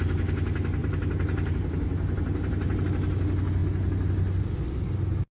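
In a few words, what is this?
truck engine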